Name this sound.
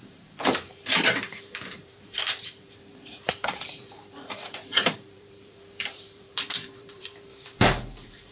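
handling noise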